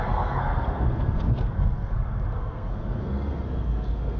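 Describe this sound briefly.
Car driving, heard from inside the cabin.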